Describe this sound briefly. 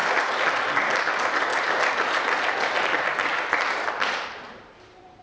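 Audience applauding.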